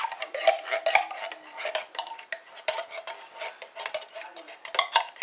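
A metal spoon stirs a thick, creamy noodle casserole mixture in a large metal pot. It makes repeated irregular scrapes and clinks against the pot, and the metal rings faintly.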